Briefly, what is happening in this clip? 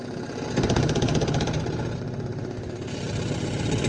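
Scroll saw running, its reciprocating blade cutting through a walnut board.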